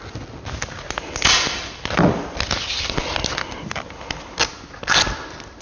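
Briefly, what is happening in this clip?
Gaffer tape being pulled off the roll and torn while taping the corners of a cube of cardboard-framed filters, mixed with knocks from handling the filters. A string of sharp cracks and short rasps.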